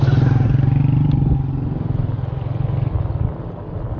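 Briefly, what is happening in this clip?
Wind rushing over the microphone with tyre rumble from an e-bike rolling along a rough concrete path.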